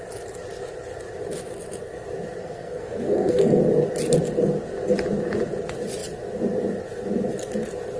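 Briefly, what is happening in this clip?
Close scratching and rustling against the microphone.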